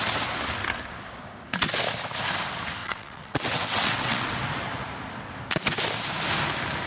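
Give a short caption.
Fireworks fired at close range from the ground: a rapid, irregular series of sharp launch reports and bangs over a continuous hiss and crackle from ground fountains.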